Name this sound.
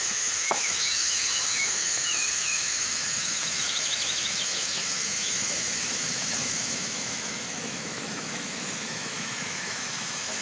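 steam locomotive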